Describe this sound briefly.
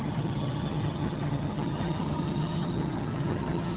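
Sydney Trains double-deck electric train pulling out of the platform and accelerating past: a steady rumble of wheels on rail with an electric motor whine rising in pitch, and a couple of light clicks from the wheels.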